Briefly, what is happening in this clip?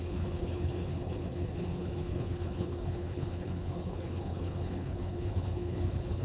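Steady low engine-like drone with a constant hum running underneath, unchanging in level.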